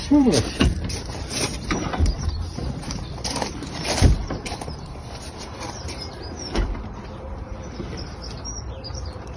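Van seat on a swivel base being moved by hand: a few knocks and clunks from the metal seat frame, the loudest about four seconds in. A brief voiced sound rises and falls in pitch at the very start.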